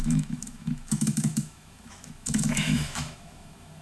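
Typing on a computer keyboard: three short runs of quick keystrokes, at the start, about a second in, and again about two and a half seconds in.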